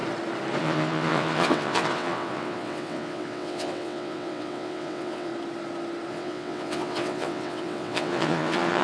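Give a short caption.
Cabin noise of a Suzuki Vitara 4x4 driving on a snowy road.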